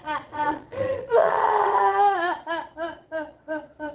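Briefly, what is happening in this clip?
A performer voicing a puppet character's theatrical laugh.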